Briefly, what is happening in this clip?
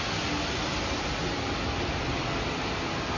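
Turbo-diesel engine of an Isuzu MU-X 2.5L running steadily on a chassis dynamometer, with the rollers and cooling fans adding a constant rushing noise.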